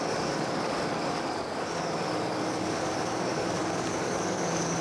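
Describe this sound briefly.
A 1970 Pontiac GTO cruising, heard from inside the cabin: a steady mix of engine and road noise with a faint high whine over it.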